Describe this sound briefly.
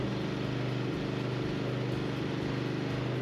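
Single-cylinder Honda GCV170 lawn mower engine running steadily at constant speed, with an even rapid firing pulse.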